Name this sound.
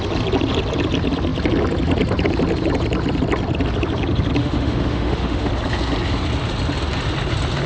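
liquid pouring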